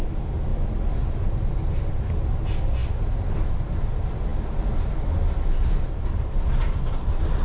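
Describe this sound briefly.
Steady low rumble of a double-decker bus on the move, heard from inside the upper deck, with scattered brief clicks and rattles.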